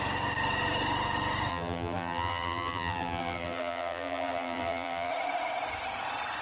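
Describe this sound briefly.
Motorcycle engine working at low speed over a rough, muddy dirt road.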